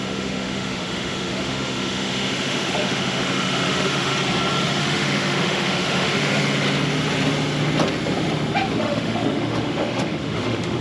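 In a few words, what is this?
4WD vehicle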